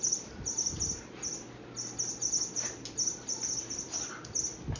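High-pitched insect chirping, such as crickets, repeating at about three chirps a second with short pauses. A couple of soft low thumps come about a second in and near the end.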